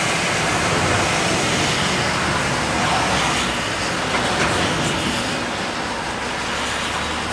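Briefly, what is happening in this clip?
Interior running noise of a vehicle driving on a wet road.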